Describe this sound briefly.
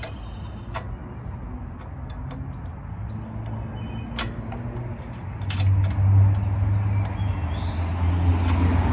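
Hand tools working on a mower starter's mounting: scattered sharp metallic clicks and ticks.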